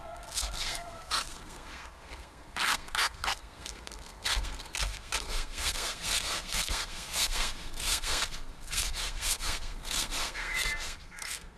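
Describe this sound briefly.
Small kitchen knife chopping onion on a wooden board.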